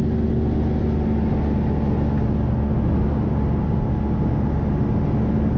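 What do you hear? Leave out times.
Outboard motor running at a steady cruising speed as the jon boat travels, with wind buffeting the microphone.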